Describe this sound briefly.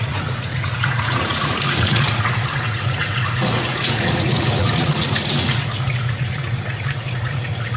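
Water pouring from a faucet into a stainless steel sink, with louder splashes coming and going as a young chimpanzee's hands and body break the stream.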